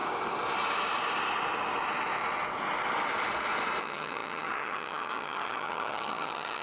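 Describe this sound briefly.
Heat gun blowing steadily, warming the engine's front cover so that it can be pulled free.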